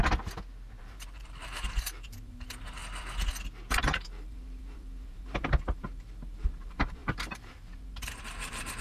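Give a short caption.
Clicks, knocks and metallic rattling from a hand-cranked geared drill and small wooden buttons being handled and drilled at a wooden bench.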